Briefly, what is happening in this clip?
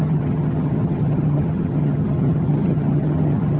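Steady cabin noise of an airliner on final approach, heard from inside: engines and rushing air as a deep, even rumble with no break.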